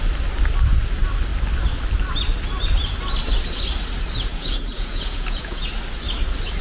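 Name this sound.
birds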